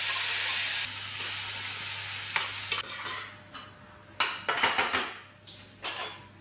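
Chopped tomatoes hitting hot oil in a stainless steel frying pan: a loud sizzle that dies down over three or four seconds. A metal spoon scrapes and clinks against the pan as they are stirred.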